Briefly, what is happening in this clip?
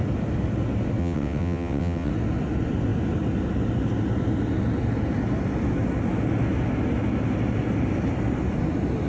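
Steady, loud cabin noise of a jet airliner in cruise flight: an even, deep rumble of engines and airflow heard from inside the cabin.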